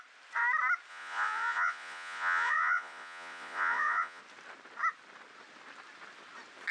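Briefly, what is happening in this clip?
Geese honking.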